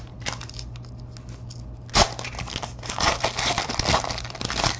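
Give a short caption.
Foil wrapper of a 2013 Panini Certified football card pack being torn open and crinkled by hand.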